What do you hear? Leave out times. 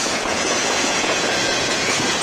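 Double-stack intermodal well cars rolling past.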